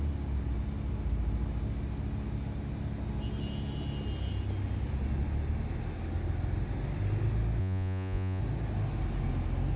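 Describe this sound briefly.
Road traffic: vehicle engines running and passing, a steady low rumble.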